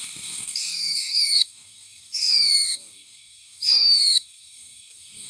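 Beehive firework fountain spraying sparks with a hiss, then letting out three loud, shrill whistles of under a second each, each sliding slightly down in pitch.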